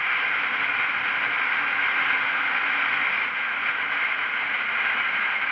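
Steady wind rush and road noise of a KTM Duke 125 motorcycle under way, picked up by a camera mounted outside on the bike.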